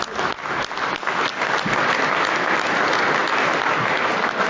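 Audience applauding. A few scattered claps in the first second swell into dense, steady applause by about two seconds in.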